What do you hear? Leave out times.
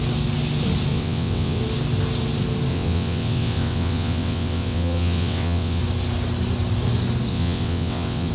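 Steady hiss, with faint low sustained tones coming and going beneath it.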